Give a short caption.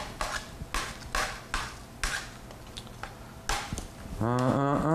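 Metal tongs clacking against a metal sheet pan as frozen chicken wings are flipped over one by one.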